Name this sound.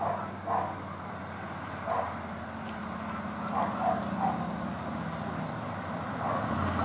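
truck engine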